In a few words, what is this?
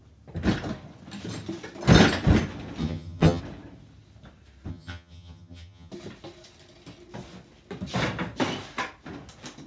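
handling noise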